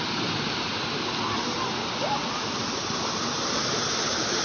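Water rushing steadily over small stepped weirs in a concrete channel.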